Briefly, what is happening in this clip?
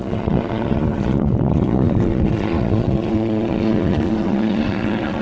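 A boat's engine running steadily, over a wash of noise, with scattered sharp cracks.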